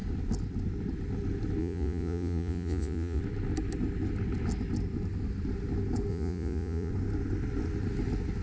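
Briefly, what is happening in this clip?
Steady low rumble of wind on the microphone and tyre noise from a bicycle riding along, with scattered small clicks and rattles.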